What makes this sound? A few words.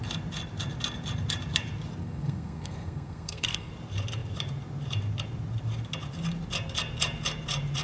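nuts on studs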